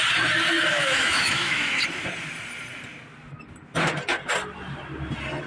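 Angle grinder grinding a brass radiator filler neck, its harsh grinding noise fading away over about three seconds. About four seconds in, a few sharp metallic clanks as metal is knocked against the workbench.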